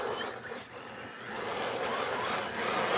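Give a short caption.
Electric motor and drivetrain of a Redcat Volcano RC monster truck running on asphalt.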